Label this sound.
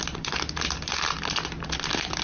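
plastic bag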